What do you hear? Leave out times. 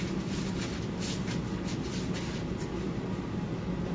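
Steady low room hum.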